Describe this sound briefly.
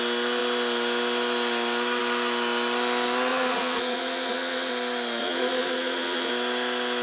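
Wood-Mizer LT35 portable sawmill's engine running steadily.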